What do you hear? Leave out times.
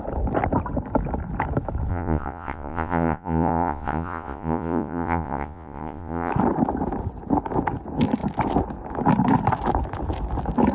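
Stream water heard through a camera held underwater: loud gurgling and bubbling with many sharp knocks, starting suddenly.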